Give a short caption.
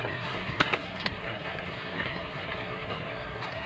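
Rainbow lorikeet biting and tearing at a piece of mandarin, giving scattered small clicks and ticks over a steady low hum.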